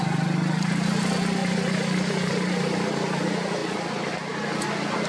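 A motor vehicle's engine running with a steady low hum that slowly fades away.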